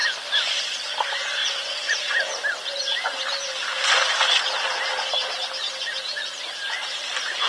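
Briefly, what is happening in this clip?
Wild birds chirping and calling in a busy chorus, with one bird giving runs of low hooting notes.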